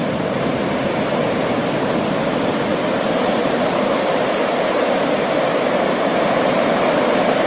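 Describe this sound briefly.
Ocean surf breaking and washing up the shore: a steady, even rush of noise in which no single wave stands out.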